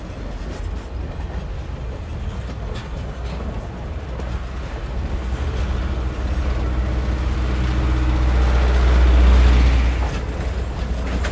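Steam excursion train's passenger coaches rolling slowly past close by, steel wheels rumbling on the rails. The rumble swells to its loudest about nine seconds in, then eases.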